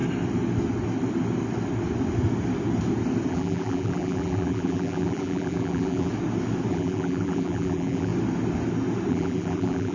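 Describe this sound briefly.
Steady, unchanging background hum, heaviest in the low range, with no distinct events.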